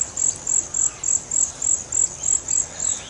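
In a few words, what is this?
insect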